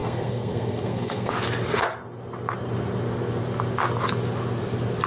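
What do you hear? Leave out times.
Chef's knife cutting carrot into matchsticks on a plastic cutting board: a few separate, irregular taps of the blade through the carrot onto the board.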